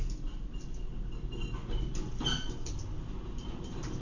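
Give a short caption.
Computer keyboard being typed on in irregular runs of key clicks, over a steady low hum.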